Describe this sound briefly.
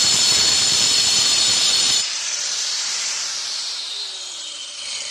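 Angle grinder with a tungsten-grit multipurpose disc cutting through nails in a rotten wood plank, running at full speed with a high whine over several passes and a few brief dips.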